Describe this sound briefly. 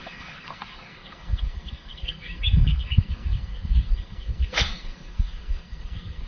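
Birds chirping steadily.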